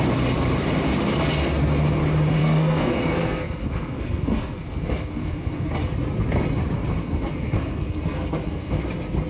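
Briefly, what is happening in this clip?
Electric trolley car running along the track: a steady rumble of wheels on rail.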